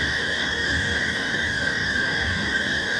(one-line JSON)
{"title": "Königsbrücker Str., Dresden, Deutschland - MDR Luefter5", "date": "2020-09-29 00:37:00", "description": "5 screeching fans in front of the MDR radio & television\nrecording with Zoom H3 VR", "latitude": "51.08", "longitude": "13.76", "altitude": "132", "timezone": "Europe/Berlin"}